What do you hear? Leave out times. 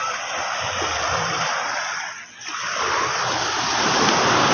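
Sea surf washing and breaking on a sandy beach, with wind rumbling on the microphone.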